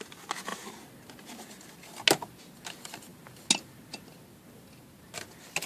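Cardboard box being handled and a new spin-on oil filter taken out of it and set down on asphalt: a string of sharp clicks, taps and rustles, the loudest about two seconds in.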